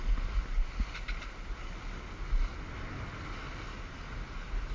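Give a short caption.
Wind buffeting the microphone in uneven gusts, over the steady rush and splash of choppy water along a Tanzer 22 sailboat's hull under sail.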